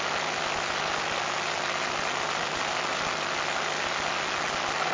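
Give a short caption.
Rolls-Royce Merlin 27-litre supercharged V12 aero engine running steadily on a static test stand, driving its propeller. Loud and even throughout.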